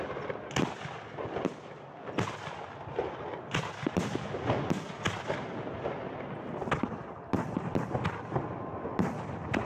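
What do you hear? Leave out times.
A fireworks display of aerial shells bursting overhead.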